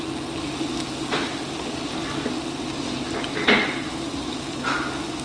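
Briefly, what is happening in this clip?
Beef, onions and jalapeños sizzling steadily on the grill plate of a hot pot, with a few light clicks of a fork.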